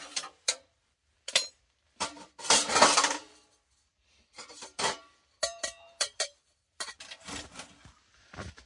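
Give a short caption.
Metal parts of a Pomoly Dweller folding wood stove clanking and clinking as it is assembled: a series of sharp metallic knocks, a few ringing briefly, with short pauses between them.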